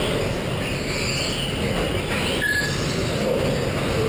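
Electric 2WD modified-class RC buggies racing on an indoor dirt track: a high-pitched electric motor whine that rises and falls with the throttle. There is a brief beep a little past the middle.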